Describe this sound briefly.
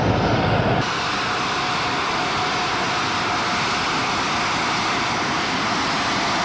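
Turbofan engines of a taxiing twin-engine business jet, a steady jet noise with a strong high hiss.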